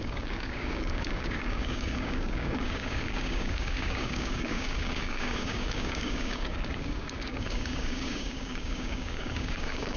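Mountain bike rolling fast along a dirt singletrack: tyres running over dirt and leaf litter with scattered clicks and rattles from the bike and loose stones, over a low rumble of wind on the microphone.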